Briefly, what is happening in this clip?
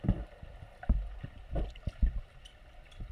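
Underwater sound in a swimming pool, heard through a submerged camera: a steady hum with irregular, muffled low thumps and knocks and scattered small clicks.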